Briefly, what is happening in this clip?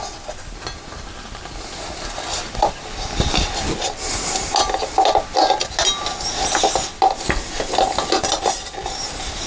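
Steel pliers clinking and scraping against the metal lamp shade of an old Anglepoise task light as they grip the nut inside and work the cord grip loose. Scattered metal clicks and knocks come as the shade is turned and handled.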